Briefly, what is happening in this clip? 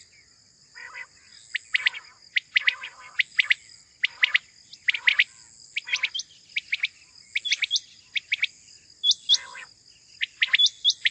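Quails calling over and over: short, sharp chirping calls in quick groups that often overlap, as from several birds at once. A steady high insect trill runs underneath.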